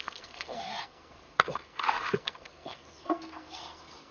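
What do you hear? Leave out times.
Water scooped from a large clay jar and poured over fish in a pot, splashing in several bursts.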